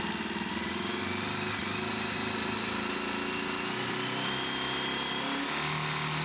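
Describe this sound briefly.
Honda NX400i Falcon's single-cylinder engine revved up from idle, its pitch climbing in stages and held high.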